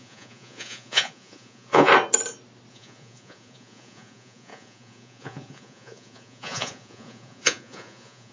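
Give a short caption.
Screwdriver undoing the screws in the metal base of a vintage General Electric Vortalex fan: short spells of scraping as the screws turn, with scattered metallic clinks and a few sharp knocks.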